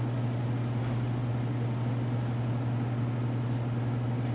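Steady low hum with an even hiss behind it: the room tone of a classroom.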